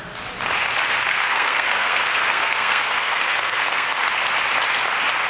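Audience applauding, starting just under half a second in and holding steady.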